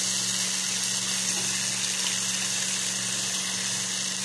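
Bok choy in sauce sizzling steadily in a frying pan on a gas burner, with a steady low hum underneath.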